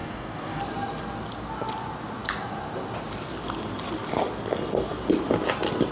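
Close-miked eating: a brief rustle as food is picked up, then a bite and quiet wet chewing of green chilli naan with curry. The mouth clicks grow more frequent in the last few seconds.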